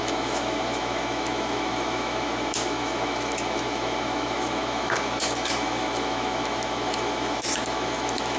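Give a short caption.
Small metal clicks and scrapes of a Kwikset lock cylinder being handled while its retaining clip is worked off. About a dozen sharp clicks come at irregular intervals.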